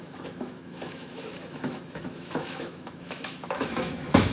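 Light rustling and small handling clicks of disposable gloves being pulled on at a counter, with one sharp knock near the end that is the loudest sound.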